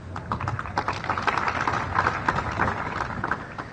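Audience clapping: a dense patter of claps that builds about half a second in and thins out near the end.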